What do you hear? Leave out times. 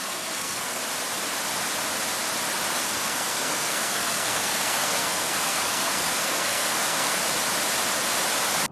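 A loud, steady rushing hiss that builds slightly.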